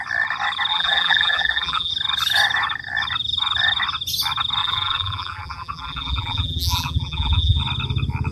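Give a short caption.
Night chorus of frogs calling, with a high, pulsing trill repeating over and over.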